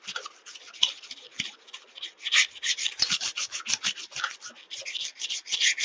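A sharpening stone rubbed rapidly back and forth along the blade of a large, old pair of scissors, wetted with water: a rasping scrape of several strokes a second as the rusted, blunt blade is sharpened.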